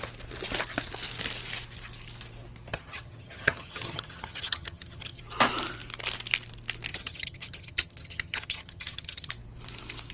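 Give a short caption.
Foil trading-card pack wrapper being crinkled and torn open by hand, with scattered taps and rustles of cards being handled.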